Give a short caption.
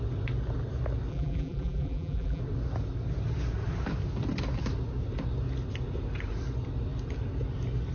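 Steady low rumble of room noise with faint scattered clicks and smacks from newborn puppies suckling.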